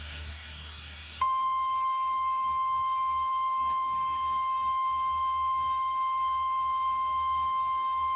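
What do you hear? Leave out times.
NOAA Weather Radio warning alarm tone from a Midland weather alert radio's speaker.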